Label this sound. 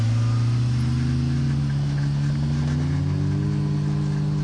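UTV engine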